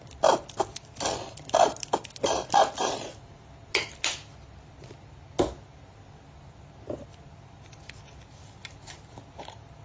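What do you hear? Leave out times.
Clicks and short clatters of kitchen containers being handled, with a plastic screw cap being twisted open.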